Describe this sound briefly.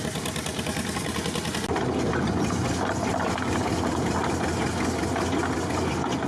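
Small narrow-gauge locomotive running with its train rolling along light rails: a steady engine hum with wheels rattling and clicking on the track.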